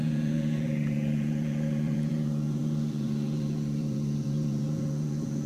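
A motor running steadily with a constant low hum that holds several fixed tones and does not change.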